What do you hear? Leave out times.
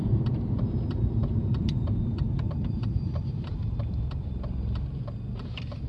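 BMW E46 316i's 1.9-litre four-cylinder engine running at low revs, heard from inside the cabin, slowly getting quieter as the car slows.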